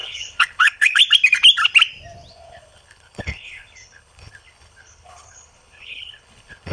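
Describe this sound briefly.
Olive-winged bulbul calling.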